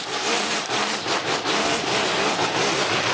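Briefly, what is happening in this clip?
Small gasoline engine of lawn-care equipment running steadily, its pitch wavering, cut by two sudden short gaps.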